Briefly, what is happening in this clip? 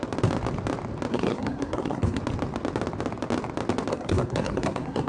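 Aerial firework shells bursting in rapid succession, a dense barrage of bangs and crackles.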